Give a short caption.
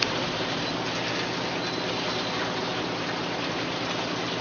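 Steady hiss of water around a fishing boat over the low, even hum of its engine.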